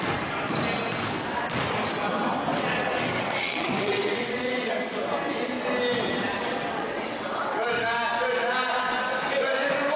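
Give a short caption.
A basketball dribbled and bouncing on a hardwood gym floor during live play, with players' and spectators' voices, short high sneaker squeaks, and echo from the large hall.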